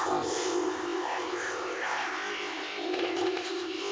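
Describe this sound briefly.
Racing car engine accelerating hard through the gears: the engine note climbs in pitch, drops sharply at each shift, and climbs again, over and over.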